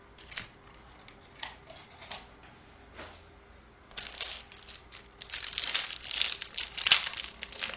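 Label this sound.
card pack wrapper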